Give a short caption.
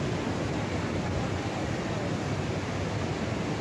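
Steady rushing noise of flowing and falling water.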